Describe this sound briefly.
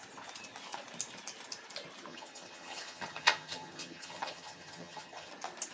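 Eating sounds from two people eating rice by hand: wet chewing and lip-smacking, with fingers mixing rice on plates, as irregular small clicks and smacks.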